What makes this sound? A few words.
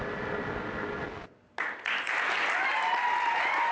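audience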